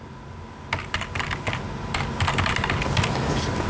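Computer keyboard being typed on: a quick, uneven run of key clicks that starts about a second in and keeps going.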